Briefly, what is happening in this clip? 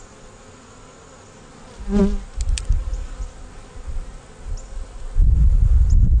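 Honeybees buzzing around an open nuc box.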